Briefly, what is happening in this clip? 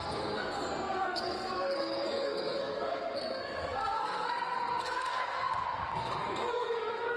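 Live basketball game sounds echoing in a large gym: a basketball bouncing on a hardwood court, with players and coaches calling out throughout.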